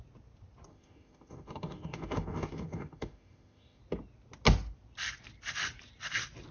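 Workshop hand work on small parts: a brief rattling scrape, then one sharp loud click, followed by six even rasping strokes about half a second apart.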